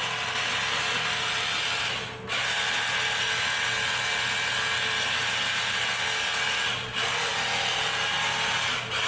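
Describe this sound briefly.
Small electric pressure washer running and spraying water into a split-type aircon's indoor unit.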